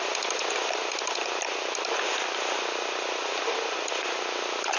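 Typing on a computer keyboard: quick runs of keystrokes in the first two seconds or so, then a pause and a few more keystrokes near the end.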